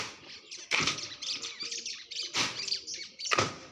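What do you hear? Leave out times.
Outdoor yard work.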